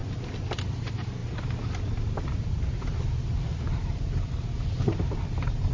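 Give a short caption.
Car's engine and tyres heard from inside the cabin while driving slowly along a winding road: a steady low rumble, with a few small knocks.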